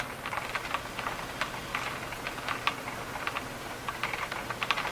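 Raindrops ticking faintly and irregularly against a window pane, a few small taps a second, bunched more closely near the end.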